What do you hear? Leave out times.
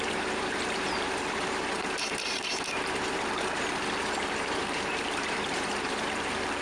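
Steady, even hiss.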